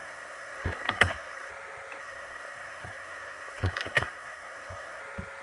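Computer mouse and keyboard clicks as text is copied and pasted: a quick cluster of clicks about a second in and another about four seconds in, with a few single faint clicks, over a faint steady hum.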